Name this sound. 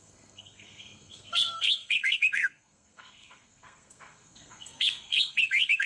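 bulbul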